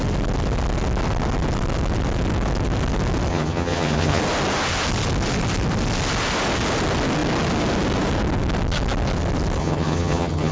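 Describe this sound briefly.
Heavy wind buffeting the microphone on a motorboat under way, over the boat's engine and the hull on choppy water.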